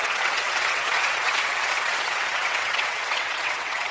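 Audience applauding steadily, the clapping easing off slightly near the end.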